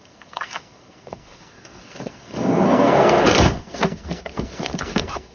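A van's sliding side door rolling shut and closing with a thud, followed by a few light clicks and knocks.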